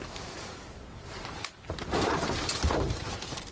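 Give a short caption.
Handling noises among clutter.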